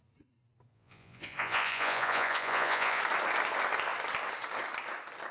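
Audience applauding, starting about a second in, swelling quickly and then slowly tapering off near the end.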